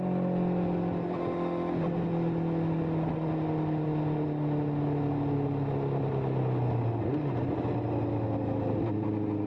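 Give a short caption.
Benelli TNT600i's inline-four engine running on the move.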